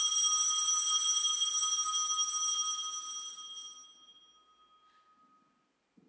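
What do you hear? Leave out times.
Altar bell rung at the elevation of the host during the consecration.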